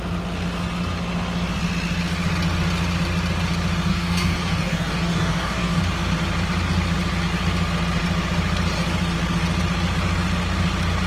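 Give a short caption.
Farm tractor engine running steadily.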